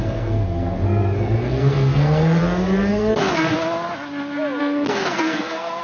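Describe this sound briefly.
Racing motorcycle engine revving hard.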